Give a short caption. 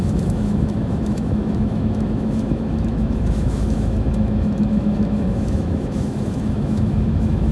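Car cabin noise while driving: a steady engine and tyre rumble heard from inside the car.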